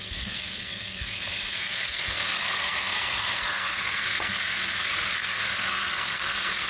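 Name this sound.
frying food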